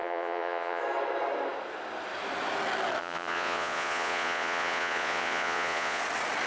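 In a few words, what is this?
train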